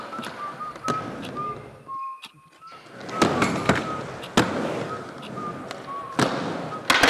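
Skateboard wheels rolling over concrete and ramps, broken by sharp clacks and thuds of the board; the rolling swells loudest about three and a half seconds in and again near the end. A tune of short whistled notes runs over it.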